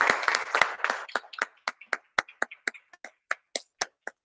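Hands clapping, heard through a video call: a dense burst at first, thinning after about a second to single claps at about four a second that stop near the end.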